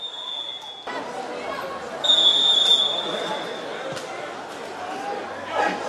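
A referee's whistle blown twice at one steady high pitch: a short blast near the start, then a longer, louder one about two seconds later. A steady hubbub of voices runs underneath.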